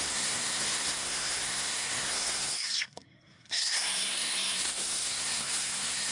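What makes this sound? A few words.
cut-off saw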